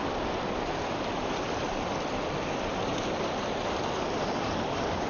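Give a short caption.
Ocean surf washing against rocks, a steady rushing noise.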